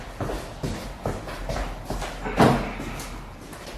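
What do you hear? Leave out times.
Handling noises: a string of light knocks and clicks as things are moved about on a table.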